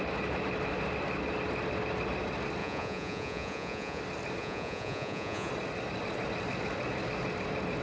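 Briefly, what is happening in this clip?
Large Irizar coach idling while parked, a steady engine hum with a constant tone running over it.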